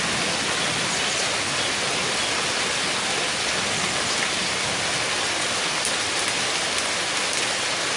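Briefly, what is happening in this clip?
Steady rain falling on garden foliage, an even hiss.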